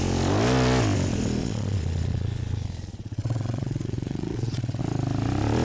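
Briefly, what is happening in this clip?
Bashan 250 quad's four-stroke single-cylinder engine under way.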